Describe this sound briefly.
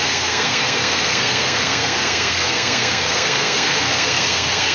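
Rotary hot-fill juice bottling machine running at production speed: a steady, loud mechanical din with a strong hiss and a low hum underneath.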